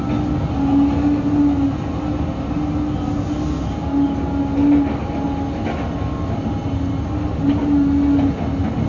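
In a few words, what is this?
excavator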